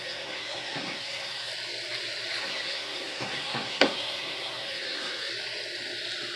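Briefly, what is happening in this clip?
Ground beef sizzling as it browns in a frying pan.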